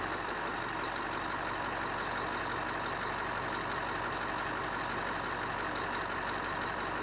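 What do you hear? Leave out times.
Scania R500's V8 diesel engine running steadily while it drives the loader crane's hydraulics, with a thin, steady high whine over the engine.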